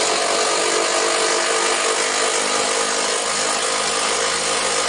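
Power drill running steadily under load, driving a bolt in.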